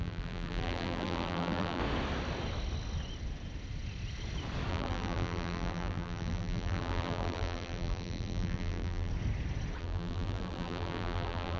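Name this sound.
surf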